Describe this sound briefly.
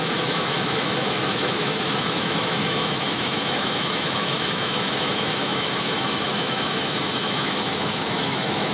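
Band sawmill running steadily, its band blade cutting lengthwise through a mahogany log.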